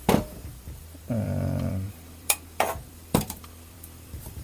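Handling noise from metal power-supply housings being moved on a wooden tabletop: four sharp knocks and clunks, with a short low drone lasting under a second about one and a half seconds in.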